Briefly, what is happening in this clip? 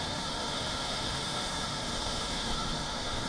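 Compressed-air paint spray gun hissing steadily as it sprays paint, with a steady low machine hum underneath.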